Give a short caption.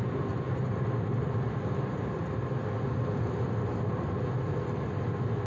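Steady road and engine noise of a car driving at speed, heard inside the cabin: a constant low rumble of tyres and engine with no change in pitch.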